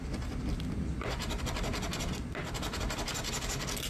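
A coin scraping the coating off a scratch-off lottery ticket in rapid back-and-forth strokes, starting about a second in. Two sharper clicks stand out among the strokes.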